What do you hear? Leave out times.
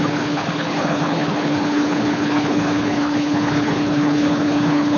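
Olive mill processing machinery running with a loud, steady hum.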